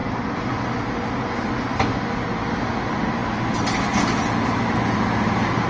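Rear-loading garbage truck running steadily while bulky waste is loaded into its rear hopper, with a sharp knock about one and a half seconds in and a short clatter of hard items around three and a half seconds in.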